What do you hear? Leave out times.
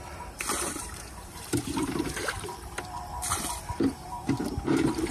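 Water being bailed out of a wooden boat with a plastic container: irregular splashing and pouring, with a few sharp knocks.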